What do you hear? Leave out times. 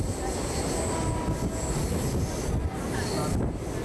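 Mumbai suburban local train running, heard from on board: a loud, steady rumble and rattle of the carriage on the track.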